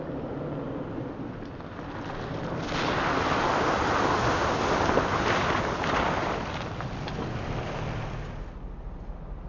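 Off-road SUV driving over a rocky gravel trail, with a low engine hum under the crunch and rush of tyres on gravel and stones. The crunching swells loud about three seconds in, with a few sharp stone pops, and fades near the end.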